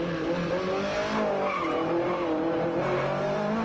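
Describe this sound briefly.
Fiat Cinquecento rally car engine revving hard on a stage.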